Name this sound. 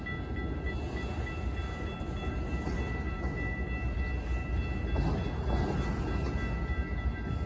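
train horn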